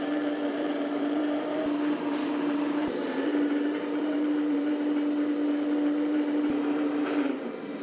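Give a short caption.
Hydraulic pump of a 1/14-scale radio-controlled Caterpillar 374 excavator running with a steady whine while the grab is worked.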